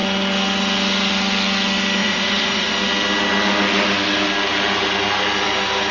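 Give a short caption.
Roban 600-size Hughes MD500 scale RC helicopter hovering with its rotor head at about 1500 RPM: a steady whine of rotors and drive made of several even tones.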